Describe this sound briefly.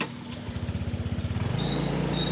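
Motorcycle engine running as the bike rides along.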